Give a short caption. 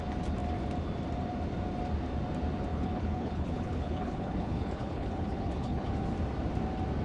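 Inside a moving tour coach: steady engine and road rumble at cruising speed, with a thin whine that creeps slightly up in pitch and a few small rattles.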